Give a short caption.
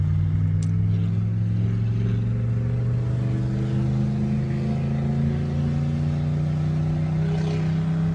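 1994 Chevrolet K1500 pickup's engine, heard from inside the cab, revved while standing still.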